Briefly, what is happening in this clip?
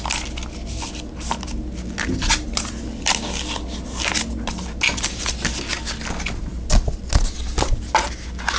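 Clear plastic binder pocket pages crinkling and rustling as business cards are slid into the sleeves and handled, an irregular run of short crackles with a few sharper clicks.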